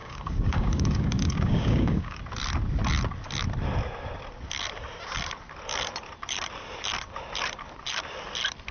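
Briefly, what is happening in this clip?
Hand ratchet wrench working the bolts of an earth-wire suspension clamp on a high-voltage pylon, loosening the clamp.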